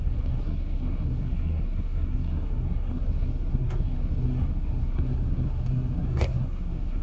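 Steady low rumble, with a faint click about three and a half seconds in and a sharper one about six seconds in.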